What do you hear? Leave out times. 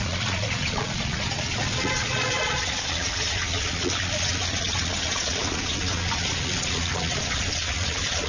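A thin stream of water trickling down a rock face and splashing over hands and onto the stone, steady throughout.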